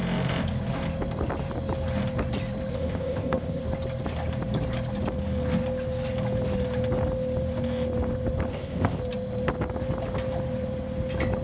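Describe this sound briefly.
Strong wind buffeting the microphone, a heavy gusting rumble, over a steady mid-pitched hum and frequent small knocks.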